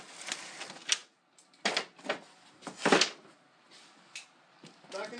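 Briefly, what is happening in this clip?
Irregular knocks and clicks of handling and work around wooden kitchen cabinets.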